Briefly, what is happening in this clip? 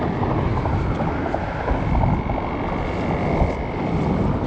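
Wind buffeting the microphone: a steady, low rumbling noise with no distinct events.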